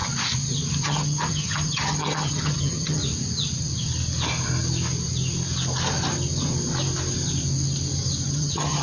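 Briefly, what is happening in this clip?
Scattered soft taps and knocks as hands knead rice dough on a metal tray. Under them run a faint steady high hiss and a low hum.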